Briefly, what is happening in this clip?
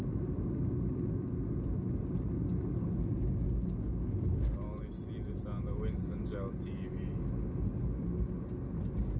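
Steady low rumble of a car's engine and tyres on the road, heard from inside the cabin while driving.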